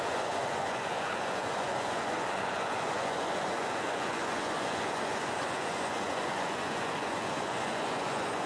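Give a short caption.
Steady rushing of a fast-flowing stream running over rocks, an even noise without breaks.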